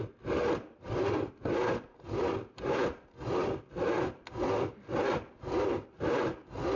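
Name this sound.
hand saw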